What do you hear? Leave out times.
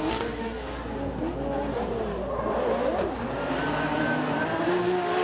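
V8 drift car being driven sideways, the engine revving up and down again and again over squealing tyres.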